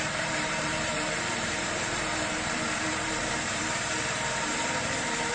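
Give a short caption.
Engine-driven machinery running steadily at a constant pace.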